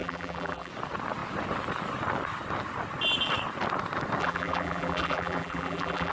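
Car on the move: steady road and engine noise with wind buffeting the microphone, and a brief high beep about three seconds in.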